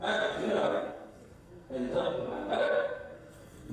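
A man preaching in Amharic into a microphone: two short spoken phrases with brief pauses between them.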